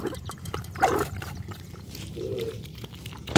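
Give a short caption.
Several dogs eating wet food from a shared pan, with slurping, chewing and scattered clicks.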